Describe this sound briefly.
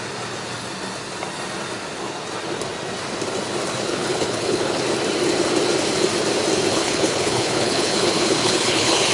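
Model trains running on a layout: a steady rushing rumble of small wheels on track and a light motor whine.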